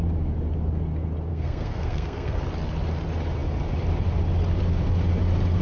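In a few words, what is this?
tracked vehicle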